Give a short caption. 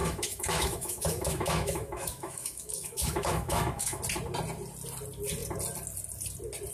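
Spatula scraping and knocking against a cast iron skillet as ground beef is stirred and broken up, over a steady sizzle of the meat frying.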